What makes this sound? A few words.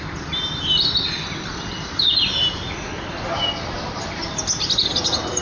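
bird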